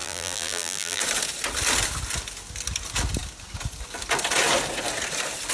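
Burnt corrugated metal roofing sheets and charred debris crunching and scraping in several short bursts as they are handled and stepped on.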